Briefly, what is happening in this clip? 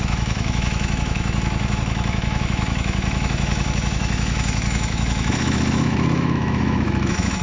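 2019 Ducati Panigale V4S's 1103 cc V4 engine, fitted with a dry clutch, running as the bike is ridden slowly. The note shifts briefly a few times as the throttle changes.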